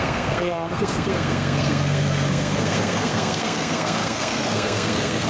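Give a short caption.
Recovery trucks' engines running as they tow wrecked banger cars past.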